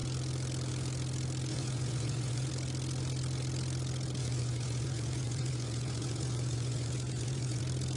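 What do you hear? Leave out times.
Rolls-Royce Merlin 500 V12 engine of a Messerschmitt Bf 109 G-12 running at idle with a steady low drone.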